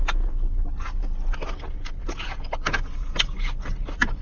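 Close-miked chewing of lettuce salad: a rapid, irregular run of crisp crunches and wet mouth clicks, with a fork clinking and scraping on the plate, over a low steady hum.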